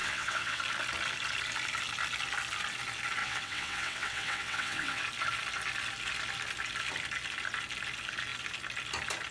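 Whole fish deep-frying in a pot of hot oil: a steady crackling sizzle with scattered pops and clicks, and one sharper click about nine seconds in.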